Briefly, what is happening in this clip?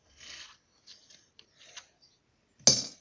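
Coins being handled and put back into a money box: three sharp knocks with light clinks and rustles between them.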